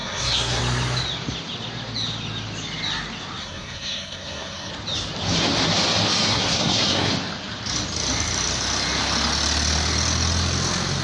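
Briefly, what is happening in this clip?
Chicks peeping in many short, high cheeps, over a low steady rumble.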